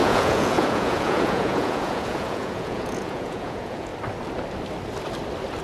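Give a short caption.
Rough sea surf washing against concrete breakwater blocks, mixed with strong wind buffeting the microphone.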